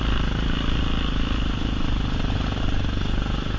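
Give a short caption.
Tao Tao TBR7 dirt bike engine running under way on the trail.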